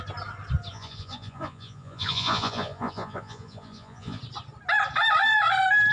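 A native rooster crows once, starting about four and a half seconds in and lasting just over a second, with a sharp knock just after the crow.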